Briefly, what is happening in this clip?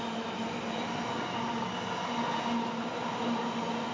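Container flat wagons of an intermodal freight train rolling past at speed: a steady, loud rumble and rush of wheels on rail.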